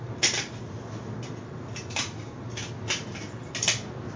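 Circuit boards clicking and clinking against each other and against fingers as they are handled, a scatter of short, sharp clicks, the loudest about half a second in and near the end.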